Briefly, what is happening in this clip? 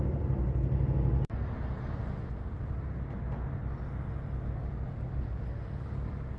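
Street traffic rumble with indistinct voices.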